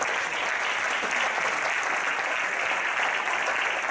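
Congregation applauding, a dense, steady clapping throughout.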